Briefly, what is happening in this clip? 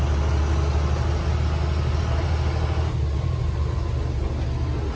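Bus engine running as the bus drives, heard from inside the cabin.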